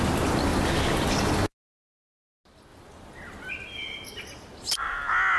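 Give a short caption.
Recorded ambience samples auditioned one after another.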